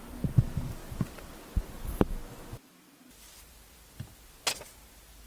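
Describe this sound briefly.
Finger taps and knocks on a car head unit's touchscreen.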